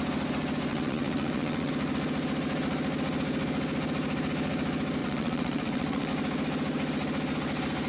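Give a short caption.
Sawmill engine running steadily with a fast, even beat, holding the same pitch and level throughout.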